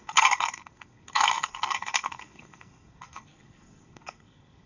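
Handling noise as plush toys and a plastic toy gun are moved over a cloth bedspread: rustling with light clicks in two short bursts in the first two and a half seconds, then a few faint clicks.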